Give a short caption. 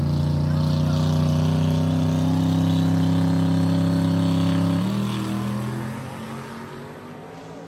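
Drag race car engines held at a steady high rev, in several abruptly cut segments.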